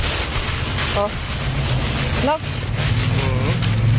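A steady low motor hum runs throughout, with plastic bin bags rustling as they are moved.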